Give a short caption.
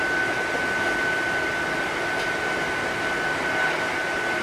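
Kintetsu 8000 series electric train running steadily between stations, heard from inside the passenger car: a steady rumble of running noise under a high whine that eases slightly lower in pitch.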